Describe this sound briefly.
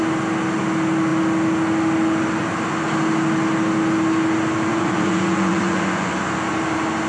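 Freshly overhauled Cummins diesel engine running at a steady speed: a continuous drone with a steady hum.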